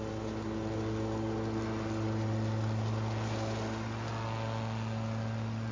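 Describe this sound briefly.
Exmark X-Series zero-turn mower running steadily while mowing wet grass, a continuous engine drone that swells and eases slightly as the mower moves.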